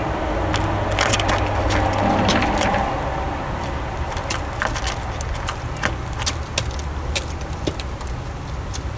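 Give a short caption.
Male Eurasian bullfinch pecking and husking sunflower seeds in a feeder tray.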